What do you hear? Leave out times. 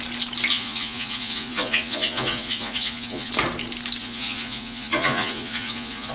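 Batter-coated banana chunks deep-frying in a pot of oil at about 350°F.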